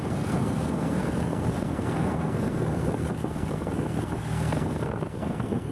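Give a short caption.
Engine and road noise from a vehicle driving along a road.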